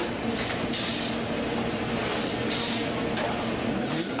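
Steady low mechanical hum of kitchen equipment, with soft rustling from gloved hands rubbing dry rub into a rack of ribs, strongest about a second in and again near three seconds.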